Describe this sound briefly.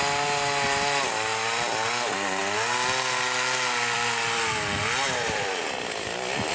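Gasoline chainsaw cutting through a thick mango trunk, its engine pitch dropping under load and rising again, over and over.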